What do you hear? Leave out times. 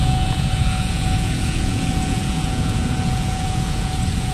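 Motorcycle and car traffic running over a railway level crossing, with a steady warning tone from the crossing alarm sounding throughout and a fainter, higher tone coming and going.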